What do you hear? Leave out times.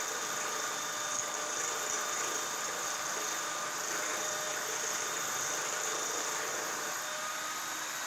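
Motor-driven spindle of a homemade metal-forming machine running steadily, with a steady whine and a high hiss, while a copper leaf blank is worked against its forming wheel.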